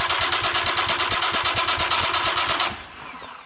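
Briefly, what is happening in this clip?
A VW Polo 1.4 car starter motor cranking a 1996 Yamaha 20 hp two-stroke outboard.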